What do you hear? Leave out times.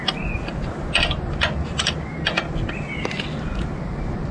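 Scattered light clicks and clinks of a metal spanner working a chain-adjuster lock nut on a motorcycle swingarm.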